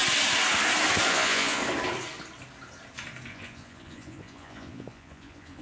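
Wall-hung commercial toilet flushing through its tankless flush valve: a loud rush of water that starts suddenly and fades over about two and a half seconds, dying down to a low level by about two and a half seconds in.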